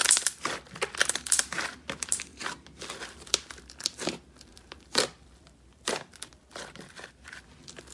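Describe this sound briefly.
Thick, glossy semi-floam slime full of foam beads being squeezed and stretched by hand, giving an irregular crunching and crackling.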